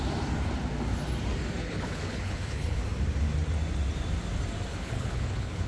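Road traffic on a busy city street: cars and other motor vehicles passing in a steady low engine and tyre rumble.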